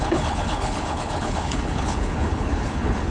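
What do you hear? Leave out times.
A motor vehicle engine running nearby.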